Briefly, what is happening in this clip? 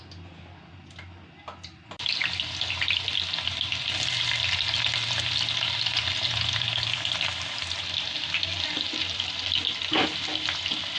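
Sliced onions and green chillies frying in hot oil in a wok.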